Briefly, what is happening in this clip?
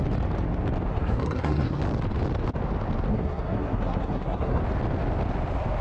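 Wind rushing over the microphone together with road and tyre noise from vehicles at freeway speed, a steady loud rush.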